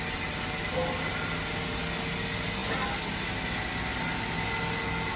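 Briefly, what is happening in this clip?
Sliding panel saw running steadily with a constant hum and whine.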